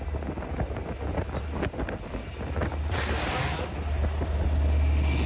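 Long Island Rail Road diesel train of bilevel coaches passing close by, its wheels clicking over the rail joints above a steady low rumble. A brief burst of hiss comes about two and a half seconds in, and the rumble grows louder near the end as the diesel locomotive draws alongside.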